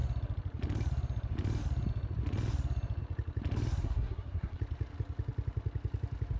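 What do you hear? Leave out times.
A 1971 El Burro sand and snow minibike's small engine running with an even pulsing beat. It is heard at a distance.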